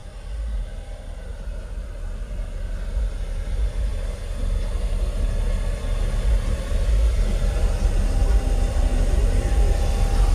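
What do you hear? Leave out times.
Deep, loud rumble from the custom car-audio show truck, growing steadily louder.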